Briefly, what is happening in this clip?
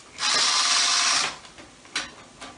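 Small cordless power screwdriver driving the rack screws that hold a patch panel to the rack rail.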